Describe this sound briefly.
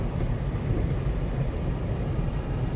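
Steady road noise of a car being driven, with engine and tyre hum heard from inside the cabin.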